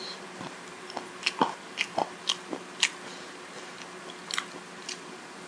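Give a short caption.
Close-up chewing and biting of crisp fried syaphaley, the Nepali-Tibetan fried meat-filled bread, with scattered sharp crunchy clicks.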